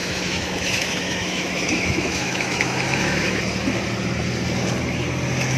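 A motor vehicle's engine humming steadily, its pitch dropping about three seconds in as it goes by.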